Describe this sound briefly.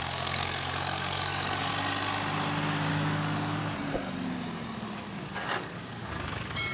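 Swaraj 744 FE tractor's three-cylinder diesel engine idling steadily.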